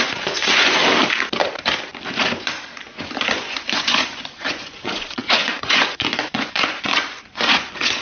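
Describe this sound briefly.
Cardboard shipping boxes and plastic wrap being cut with a box cutter, torn and pulled open by hand, with continuous crackling, rustling and tearing and many small clicks.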